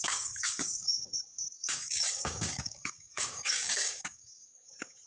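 Cacao pods being split open by hand with a machete: irregular sharp knocks and cracks, sometimes two or three in quick succession, with a steady high-pitched whine under most of it.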